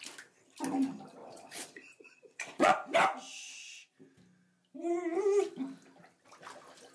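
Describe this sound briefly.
Dachshund growling and grumbling in short bursts while pawing at a bathtub drain stopper, with claws clicking and scraping on the tub.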